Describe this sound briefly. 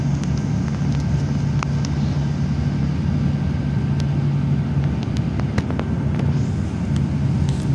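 Steady low rumble of tyre and engine noise heard inside a moving road vehicle.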